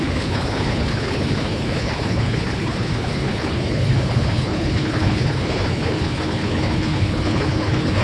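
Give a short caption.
The Rain Vortex indoor waterfall, a column of water pouring from an opening in a glass roof into a round basin, making a steady, continuous rushing noise.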